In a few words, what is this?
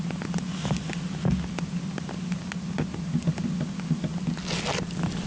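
campfire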